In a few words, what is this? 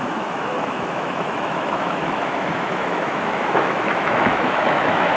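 flowing water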